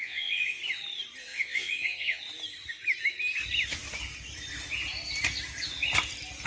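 Small birds chirping, many short calls overlapping. About three and a half seconds in, a low rumble joins underneath.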